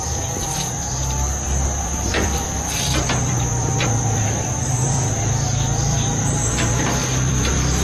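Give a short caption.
Steady, high-pitched drone of insects such as crickets, with a few sharp clicks and taps from a hand tool working rubber beading into a metal window frame.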